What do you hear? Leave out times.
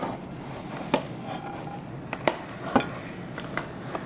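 Kitchen utensils knocking and scraping against dishes.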